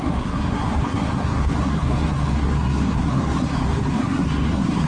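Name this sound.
fire engine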